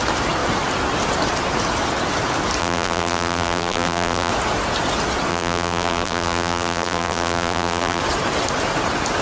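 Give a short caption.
Steady rain falling, an even hiss with many small sharp drop ticks scattered through it.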